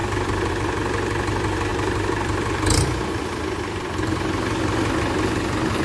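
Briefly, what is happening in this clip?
Mahindra 475 DI tractor's four-cylinder direct-injection diesel engine idling steadily.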